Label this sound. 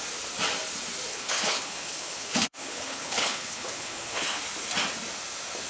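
steam locomotive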